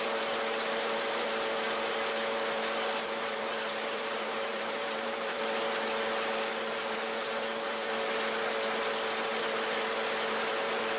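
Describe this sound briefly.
Kubota tractor running steadily with its baler's machinery turning, heard up close: a loud, even mechanical din with a steady hum and no change in speed.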